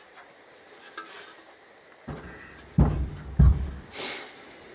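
Motorcycle swingarm being set down on a cloth-covered workbench: a soft bump, then two heavy knocks about half a second apart, followed by a brief scuff.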